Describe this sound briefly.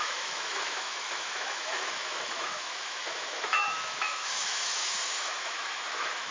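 Hudswell Clarke 0-6-0 saddle-tank steam locomotive working hard as it passes.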